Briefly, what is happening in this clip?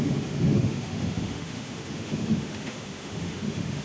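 A long rolling peal of thunder over steady rain.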